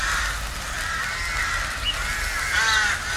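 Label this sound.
bird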